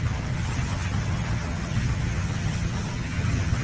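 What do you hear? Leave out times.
Jeep engine running at a steady pitch while the tyres churn through a shallow river, with a continuous rush of splashing water.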